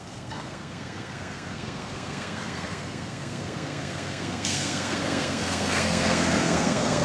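Engine hum of passing road traffic, growing steadily louder, with a broad rushing hiss joining about four and a half seconds in.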